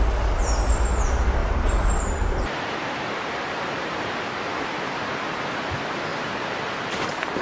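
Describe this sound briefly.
Outdoor ambience.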